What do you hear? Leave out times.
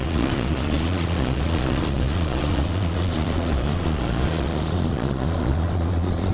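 A passenger boat's engine running with a steady low hum under the rush of water in its wake and wind.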